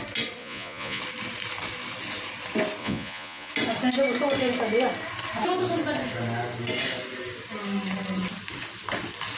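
Oiled paratha sizzling as it fries on a flat griddle (tawa), with occasional sharp clicks and scrapes as it is turned and pressed down.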